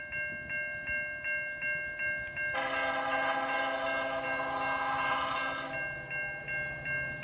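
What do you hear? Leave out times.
CN SD70M-2 locomotive's out-of-tune Nathan K5LLA air horn.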